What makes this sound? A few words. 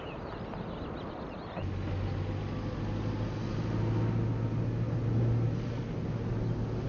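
car engine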